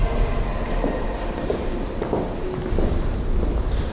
luxembourg, cathedral notre dame
Inside the cathedral Notre Dame. The sound of monk singing and steps of visitors and banging of the doors.
international city scapes - topographic field recordings and social ambiences
17 November 2011, 13:53